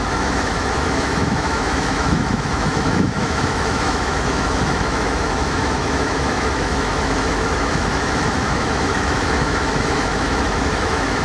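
Steady mechanical drone of the MV Armorique ro-ro ferry's machinery, heard on the open deck: a low rumble with many steady tones layered over it.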